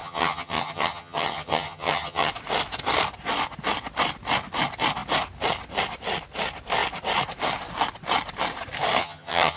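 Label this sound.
sponge scratching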